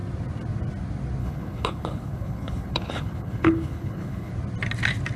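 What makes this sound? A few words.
scrubbing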